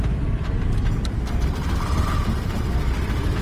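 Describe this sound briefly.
Motor scooter engine idling with a steady low rumble.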